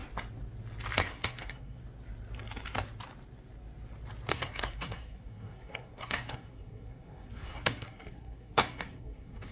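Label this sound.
cleaning products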